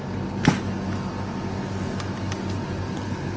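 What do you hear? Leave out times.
Handling noise over a steady low electrical hum.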